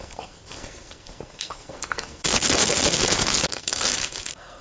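Dense crackling and crinkling from a large croissant being handled, starting about two and a half seconds in and lasting about two seconds, after a few small ticks.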